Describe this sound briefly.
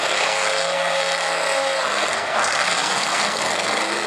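A loud horn sounds two long blasts.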